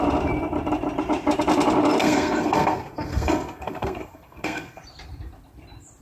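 Railway level-crossing barrier booms lowering: the drive mechanism runs with a steady whirring. It ends in a couple of sharp clunks about one and a half to two and a half seconds in as the booms come to rest, and a few faint clicks follow.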